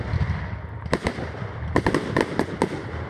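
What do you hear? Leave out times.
Fireworks display going off: aerial shells bursting in quick succession with crackling between them.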